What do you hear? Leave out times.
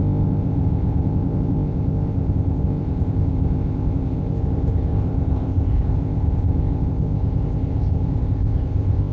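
Diesel engine of a double-decker bus running steadily at cruising speed, heard from inside the passenger saloon: a loud low drone with a thin steady whine above it.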